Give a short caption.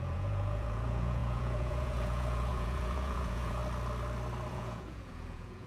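JCB 3DX backhoe loader's diesel engine running under load. Its speed rises and falls a few times as the machine works.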